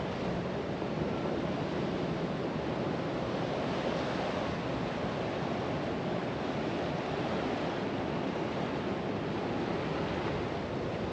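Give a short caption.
Sea surf washing over rocks, a steady rushing noise mixed with wind buffeting the microphone.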